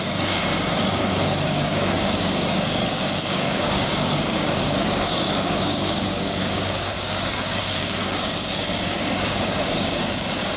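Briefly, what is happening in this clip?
AgustaWestland AW139 helicopter running on the ground with its rotors turning. Its twin Pratt & Whitney PT6C-67C turboshaft engines give a steady high turbine whine over the rotor and exhaust noise.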